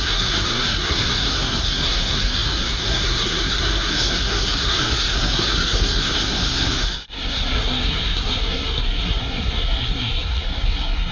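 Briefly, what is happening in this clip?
Four Lotarev D-18T turbofan engines of an Antonov An-124-100 at takeoff power during its takeoff roll: loud, steady jet noise with high whining tones.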